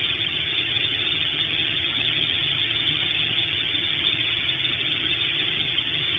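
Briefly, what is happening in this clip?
Steady hiss with a faint low hum underneath, even throughout with no distinct calls or knocks standing out.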